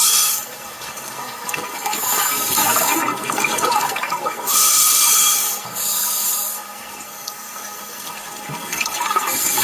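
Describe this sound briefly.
Scuba diver breathing through a regulator underwater.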